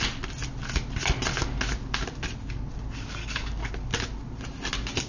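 A deck of tarot cards being shuffled by hand, passed from one hand to the other in a run of faint, quick card flicks and taps. They are densest in the first half and thin out after that.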